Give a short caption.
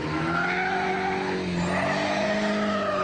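Drift cars sliding sideways: engines revving hard, pitch swooping up and down with the throttle, over tyre squeal and skid noise. The sound jumps abruptly a few times as one car's run gives way to the next.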